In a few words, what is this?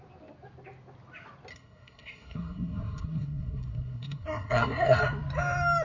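rooster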